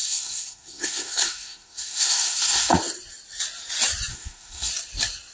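Dry ripe paddy (rice) stalks being cut and gathered by hand with sickles: a series of irregular crisp swishes and crunches, some with a dull thud.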